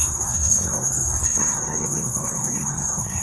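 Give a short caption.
Tomato-onion masala gravy bubbling steadily in a pan at a boil.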